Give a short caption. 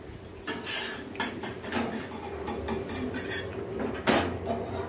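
Metal spatula scraping and knocking against a flat griddle pan as a besan chilla is loosened and lifted off, in a string of sharp clinks and scrapes.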